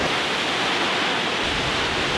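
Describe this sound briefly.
Large waterfall pouring into a rock pool.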